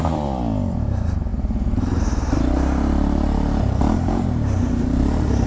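Motorcycle engine running in slow traffic, as heard from the rider's seat. The revs fall off right at the start, then rise and dip again a few times with the throttle.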